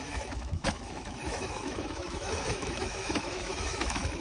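Wind buffeting the microphone and tyres rolling on dirt as a bike is ridden fast along a dirt jump track, making a steady uneven rumble, with a sharp knock about a second in.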